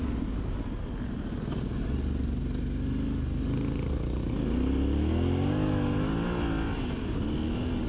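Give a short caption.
Motorcycle engine running under way, its pitch rising and falling with the throttle.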